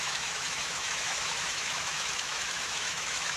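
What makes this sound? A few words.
stream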